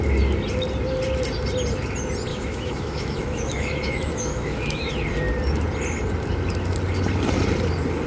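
Small songbirds calling: scattered short, high chirps and whistles, with one rising-and-falling call a little past the middle, over a low steady background rumble.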